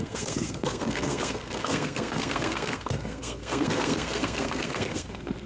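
Cardboard hobby boxes scraping and rubbing against the walls of a tightly packed cardboard case as they are worked out one at a time, with rustling and a few light knocks. One sharper knock comes about three seconds in.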